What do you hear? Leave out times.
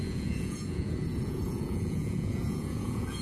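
A train of passenger coaches and covered hopper wagons passing close by: steel wheels rumbling on the rails under a steady high-pitched metal squeal.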